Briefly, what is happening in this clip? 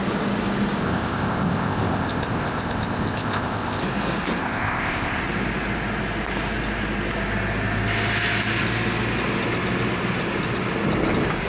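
Steady engine hum and road noise heard from inside a moving vehicle's cabin.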